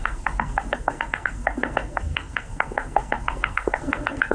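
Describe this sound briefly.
Wet mouth sounds.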